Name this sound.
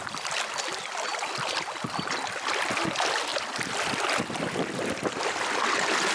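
water splashing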